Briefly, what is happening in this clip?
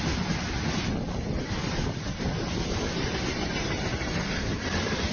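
Freight train of loaded flatcars passing close by: a loud, steady rumble of wheels on the rails.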